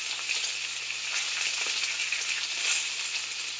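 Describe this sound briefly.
Food sizzling and crackling as it fries in a hot pan, a steady hiss with irregular pops, over a low steady hum.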